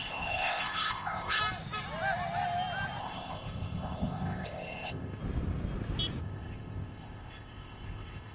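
A pack of motorcycles running, their engines a steady low rumble under shouting voices and tooting horns; about five seconds in the shouting and horns cut off suddenly, leaving the engine rumble.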